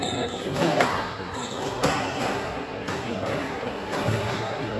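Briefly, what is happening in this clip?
Squash rally.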